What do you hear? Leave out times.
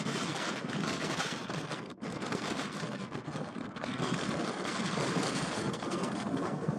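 Wind buffeting the camera's built-in microphone.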